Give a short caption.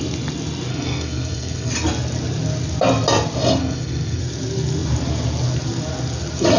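Slotted metal spoon stirring and scraping peas and masala in an aluminium pot.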